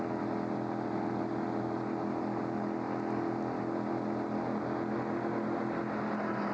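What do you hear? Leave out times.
Stock car V8 engine idling steadily.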